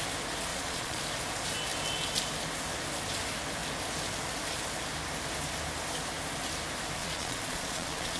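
Steady rain falling on terracotta tile roofs: an even hiss with scattered drop ticks, and one sharper tick about two and a half seconds in.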